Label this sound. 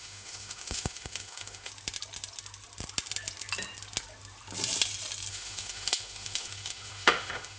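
frying pan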